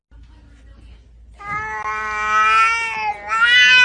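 Domestic cat yowling: a long drawn-out call starting about one and a half seconds in, then a brief break and a second long call near the end.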